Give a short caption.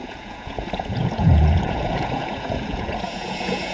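Scuba diver breathing through a regulator underwater.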